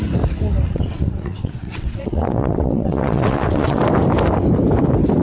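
Go-kart engines running at the track, with voices in the background; the noise gets louder and denser about halfway through.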